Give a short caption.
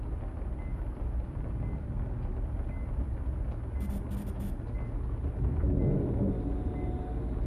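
Low, steady rumbling drone of a dark horror-film ambience.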